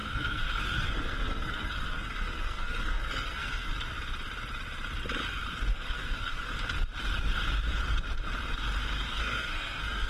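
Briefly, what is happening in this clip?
Enduro motorcycle engine running while the bike rides over a rough, rocky trail, with clatter and scraping of the bike over rocks and brush.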